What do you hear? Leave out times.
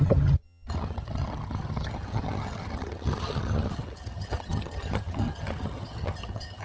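A horse's hoofbeats on a trail with low rumble on the microphone as the rider moves along.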